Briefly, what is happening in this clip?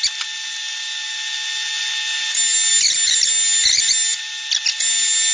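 Milling machine spindle running with a steady high whine as an end mill held in a drill chuck cuts a shallow counterbore for a screw head into a metal part.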